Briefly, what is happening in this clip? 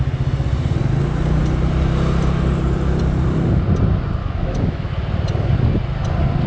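Scooter engine idling with a steady low pulse.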